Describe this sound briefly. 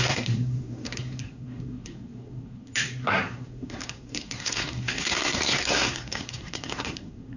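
Small plastic bags of diamond-painting drills crinkling as they are handled and sorted, in irregular bursts with short pauses between.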